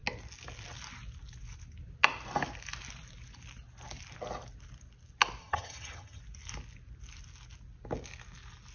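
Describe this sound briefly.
Wooden slotted spatula stirring and turning cooked sticky rice in a glass baking dish: soft scraping with irregular sharp knocks of the spatula against the glass, a few of them loud.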